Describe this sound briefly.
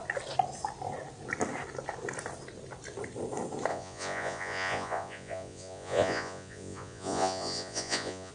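A dog chewing and crunching a piece of vegetable, with many short, irregular clicks of its jaws.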